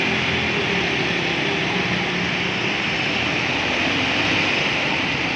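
Steady street noise of motor vehicles driving through floodwater on a road, a constant rush with a faint low engine hum underneath.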